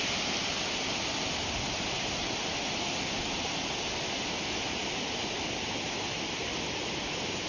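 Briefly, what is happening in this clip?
White-water river rapids running high with spring meltwater below a mill weir: a steady, even rushing noise.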